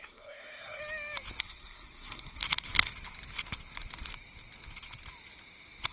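A person's long yell held for about a second, jumping up in pitch near its start. It is followed by a run of knocks, crackles and scraping as a boogie board slides down a sand dune, with the sharpest knock about three seconds in.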